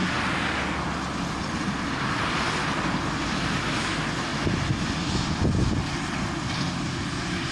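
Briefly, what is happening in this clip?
Fendt 942 tractor's six-cylinder diesel engine running steadily under load while pulling a working Massey Ferguson 2290 large square baler, with scattered knocks from the machinery. The sound grows gradually louder as the outfit approaches.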